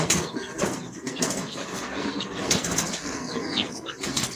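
Dry hay rustling and crackling as a hand moves through a hay-lined nest, with small cage birds chirping in the background in quick, short, high chirps that fall in pitch.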